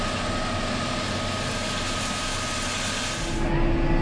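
Tractor pulling a wheel rake through cornstalks: steady engine and machinery noise with a hiss. About three and a half seconds in it switches abruptly to the louder, steady hum of the tractor engine heard from inside the cab.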